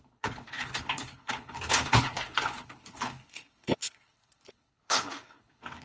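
SATA cables being unplugged and pulled out of an HP EliteDesk 800 G1 desktop's case: a run of plastic connector clicks, rattles and cable rustling for about four seconds, then a short pause and two sharper knocks near the end.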